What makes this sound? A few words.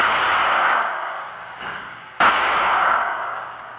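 gunshot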